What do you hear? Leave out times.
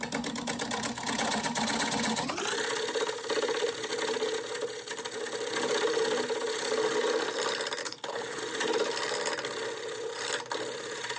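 Woodturning lathe spinning a square walnut and cherry bowl blank while a turning tool cuts a tenon on it.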